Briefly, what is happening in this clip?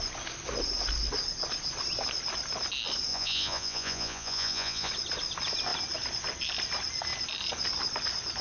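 Insects calling in a steady, high, pulsing drone.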